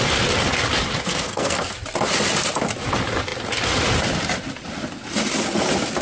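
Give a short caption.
Large plastic bag rustling and crinkling as puffed corn sticks are pushed into it by hand, in irregular crackles and rustles.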